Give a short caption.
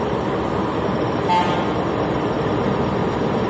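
Steady drone of a ship's cargo-handling machinery.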